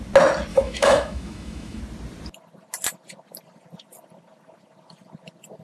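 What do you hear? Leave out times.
Light clinks and taps of metal binder clips and wooden sticks knocking against a glass bowl and a serving tray.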